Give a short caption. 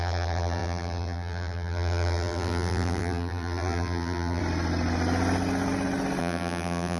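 Fendt 614 LSA Turbomatik tractors' six-cylinder turbo diesel engines running hard while hauling big trailers, a deep steady engine drone.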